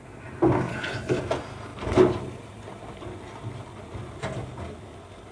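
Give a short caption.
Handling knocks.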